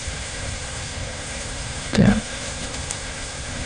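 A few faint computer mouse clicks over quiet room hiss.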